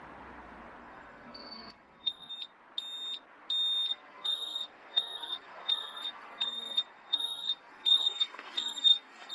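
Towbar electrics kit's audible relay buzzer beeping: a run of short, high-pitched beeps in quick succession, starting about two and a half seconds in. The beeping shows that the trailer's right-hand indicator circuit is working under load.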